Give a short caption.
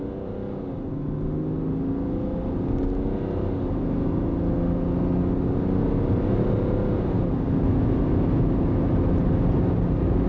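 BMW 525d Touring F11 diesel engine under hard acceleration, heard inside the cabin, its note rising and dropping back at upshifts. Road and wind noise builds as the car gains speed toward about 200 km/h.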